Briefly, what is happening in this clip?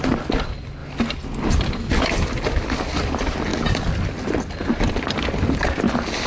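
Mountain bike riding over dry leaf litter and rock on a technical trail: tyres crunching through leaves, the bike rattling, and repeated knocks from rocks.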